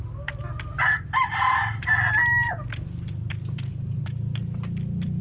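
A rooster crows once, a call of a little under two seconds that drops off at the end, over the quick, irregular clicking of chickens pecking feed pellets from a trough.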